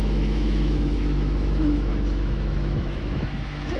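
A vehicle engine running steadily at idle close by, an even low hum that holds without revving.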